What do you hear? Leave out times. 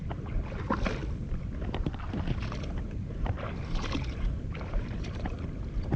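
Small boat under way: a steady low motor-and-wind rumble, with frequent short slaps as the hull meets the water.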